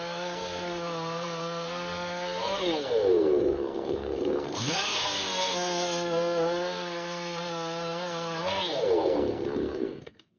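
Kuban two-stroke chainsaw running at full throttle, cutting through a log with its freshly sharpened chain. The revs fall away twice as the throttle is let off and climb again in between, with a louder, harsher stretch of cutting about halfway, and the sound cuts off suddenly near the end.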